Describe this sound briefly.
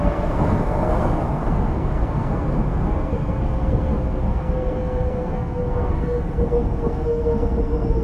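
Inside a Hankyu 9000 series electric train running.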